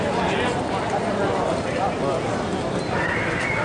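Distant voices calling out across an open ball field, with a brief rush of noise near the end.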